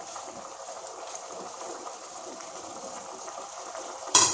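Chicken simmering gently in its liquid in a pan, a soft steady bubbling and crackle, with a brief louder rattle near the end.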